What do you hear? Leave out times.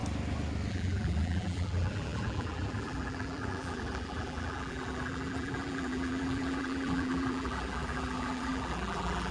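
Heavy trucks' diesel engines idling and running slowly in a slow-moving queue.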